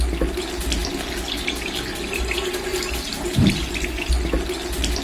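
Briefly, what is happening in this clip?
Water running steadily from a bathroom tap into a ceramic sink, starting abruptly, with irregular splashing as hands scoop water over the ears and a foot held in the basin.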